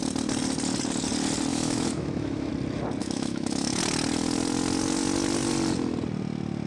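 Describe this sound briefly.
Small motor scooter engine running steadily under way.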